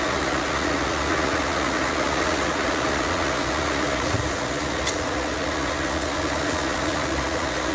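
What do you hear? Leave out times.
Steady low machine hum, with a few light clicks of brake pads being handled in a cardboard box.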